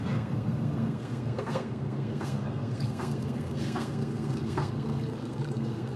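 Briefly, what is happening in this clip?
Ceramic bowls and utensils clinking, with hot broth poured over udon noodles in a bowl.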